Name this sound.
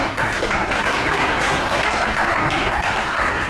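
audience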